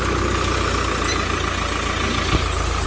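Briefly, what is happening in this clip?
Diesel tractor engines running steadily at close range.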